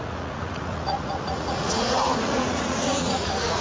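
Small quadcopter drone spinning up and lifting off, its propellers making a thin, insect-like buzzing whine that grows louder about one and a half seconds in as it rises.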